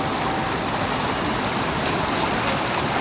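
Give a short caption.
Swollen Indus floodwater rushing and swirling past a stone wall: a steady rushing noise with no letup.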